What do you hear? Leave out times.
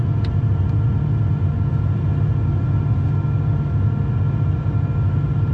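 John Deere S680 combine running steadily: a constant low drone with a steady high whine over it.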